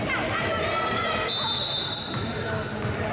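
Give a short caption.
A basketball being dribbled on a hardwood gym floor during a youth game, with voices of spectators and players echoing in the hall.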